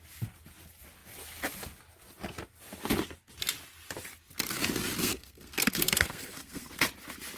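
A cardboard box being slit open with a snap-off utility knife and its flaps pulled apart: scraping, tearing and rustling of cardboard in short strokes, with a longer, louder rasp about halfway through.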